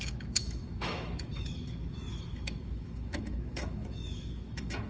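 Scattered light metallic clicks and ticks as a thin control cable is handled and fitted to the lever of a diesel injection pump, the sharpest click about half a second in, over a steady low background hum.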